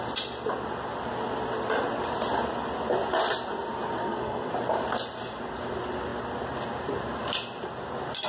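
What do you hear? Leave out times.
Irregular clinks and knocks of hand tools and metal fittings as a motorcycle is unfastened from its wooden shipping crate, over a steady background hiss.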